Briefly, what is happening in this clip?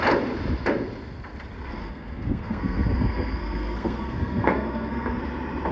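Heavy diesel construction machinery running steadily.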